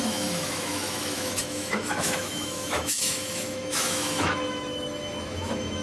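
Automatic CNC wood lathe running with a steady machine hum. A whine falls in pitch at the start, then a string of sharp clacks and knocks comes through the middle.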